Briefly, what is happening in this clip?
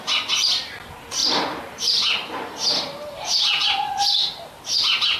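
House sparrow chirping.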